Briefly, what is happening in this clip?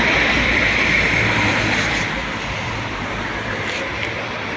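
An aircraft flying over.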